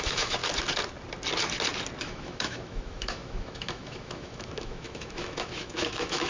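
A small screwdriver unscrewing the battery-cover screws of a plastic Nerf Rival Zeus blaster: irregular light clicks and taps of metal on plastic.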